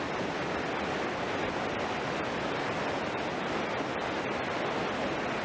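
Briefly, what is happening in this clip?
Small river waterfall pouring over rock: a steady, loud rush of falling water.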